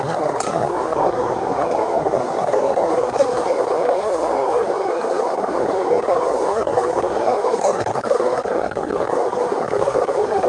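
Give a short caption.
Steam-hauled passenger train of locomotive Ab608 running steadily along the line: a continuous rumble of wheels on rail, with sparse faint clicks.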